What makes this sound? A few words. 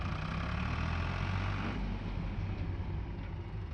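backhoe loader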